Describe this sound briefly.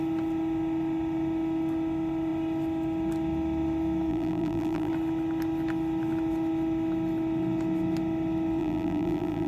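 Hydraulic press's motor and pump running idle: a steady, unchanging hum on one strong tone with fainter tones above it. A few faint clicks and paper rustles come from the sheet being marked and folded on the press bed.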